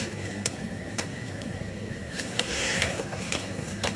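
A knife working at a sealed plastic smoked-salmon packet: scattered small clicks and scrapes, with a brief scratchy rasp about three seconds in.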